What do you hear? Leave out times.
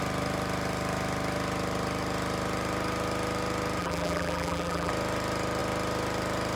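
Honda-engined Craftsman pressure washer running steadily while spraying.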